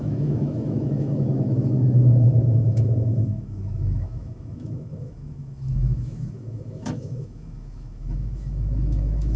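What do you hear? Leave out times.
Diesel truck engine heard from inside the cab while driving.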